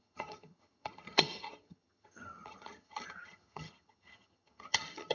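Needle-nose pliers clinking against a metal hose clamp as it is worked back onto an oil line fitting: a run of short metallic clicks and scrapes. The sharpest click comes about one and a half seconds in, and another comes near the end.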